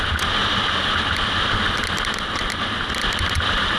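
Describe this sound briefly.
Mountain bike riding fast down a dirt singletrack: a steady rush of tyres on dirt and wind, broken by frequent sharp rattles and knocks as the bike goes over bumps, several of them loud.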